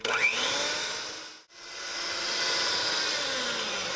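Electric hand mixer beating softened cream cheese in a glass bowl. The motor whines up to speed, cuts out for a moment about halfway, then runs steadily again.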